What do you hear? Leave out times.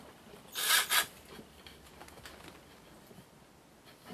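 Work on a wooden frame.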